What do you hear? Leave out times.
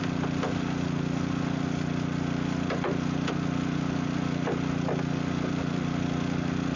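A small engine runs at a steady idle, with scattered light knocks and taps as a brush scrubs over plastic engine-bay covers.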